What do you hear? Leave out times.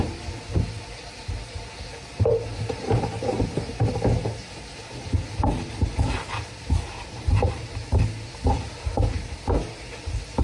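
Hand mixing food in a ceramic bowl on a wooden counter.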